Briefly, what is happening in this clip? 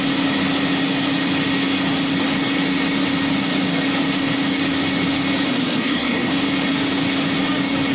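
CNC router spindle running at 18,000 rpm, a steady pitched hum over noise, as its 90-degree V-bit engraves softwood pallet boards.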